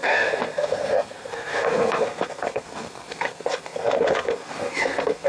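Wiring loom and its plastic connectors being handled and pushed through a motorcycle frame: wires rustling and rubbing, with irregular small clicks and knocks against the frame.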